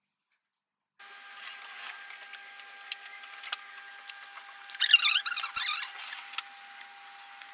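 Steady room hiss with a constant electrical whine, starting suddenly about a second in, with scattered clicks of a computer mouse and keyboard. About four and a half seconds in there is a brief squeaky, wavering sound, and everything cuts off suddenly near the end.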